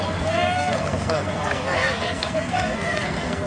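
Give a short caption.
Overlapping shouts and calls from several voices across an open sports field, over a steady low background noise.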